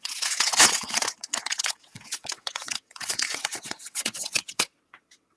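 Wax-paper wrapper of a 1989 Topps football card pack crinkling and tearing as it is peeled open by hand. The rustling comes in two long spells, then thins to a few scattered clicks near the end.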